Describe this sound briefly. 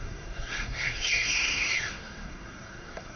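Spinning reel wound in short bursts during a stepped jig retrieve.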